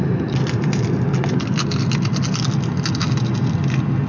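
Crunching and crackling of bites into crispy fried chicken, a quick run of sharp crunches starting about half a second in, over the steady low rumble of a car.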